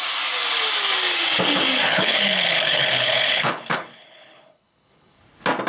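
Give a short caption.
Abrasive cut-off chop saw cutting steel, its motor and wheel running steadily.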